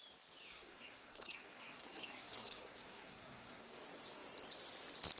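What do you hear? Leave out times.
Small songbird singing.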